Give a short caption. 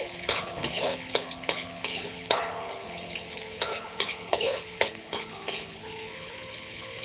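Sliced shallots and garlic sizzling in hot oil in a metal wok, with a metal spatula scraping and knocking against the wok as they are stirred.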